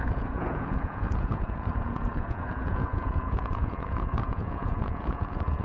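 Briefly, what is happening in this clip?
Fat-tire e-bike on the move: wind buffets the microphone over a steady whine from the bike.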